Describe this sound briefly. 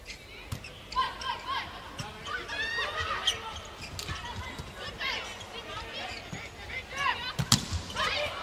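Volleyball being struck during an indoor rally, a few sharp hits.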